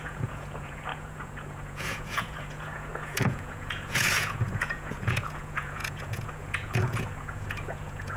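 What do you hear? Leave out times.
Close-up eating sounds of a person chewing spaghetti and raw kenikir leaves: scattered wet clicks and smacks of the mouth.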